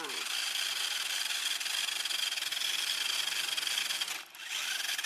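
Plastic toy jeep pushed by hand over rough rock, its wheels rolling and grinding in a steady rasp with a faint high whine, broken off briefly about four and a half seconds in.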